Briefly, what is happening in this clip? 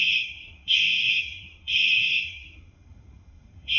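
School fire alarm horn sounding the temporal-three evacuation pattern.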